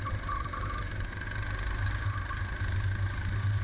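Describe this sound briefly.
Racing kart engine running at speed on track, heard from a camera mounted on the kart, with a steady low rumble throughout.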